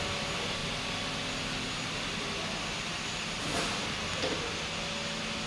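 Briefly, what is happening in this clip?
Steady machinery noise in a workshop of CNC wheel lathes.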